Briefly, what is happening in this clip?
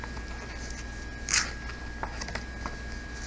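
Pages of a large book being turned by hand.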